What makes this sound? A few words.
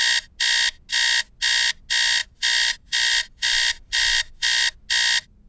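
alarm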